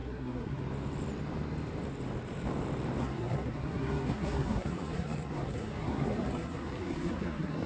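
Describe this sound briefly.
Wind rush and engine of a Kawasaki ZZR1200's inline-four at road speed.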